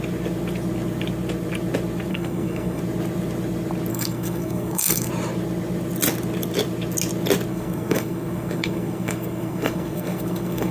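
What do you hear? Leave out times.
Tortilla chips topped with corn cheese being bitten and chewed close to the microphone.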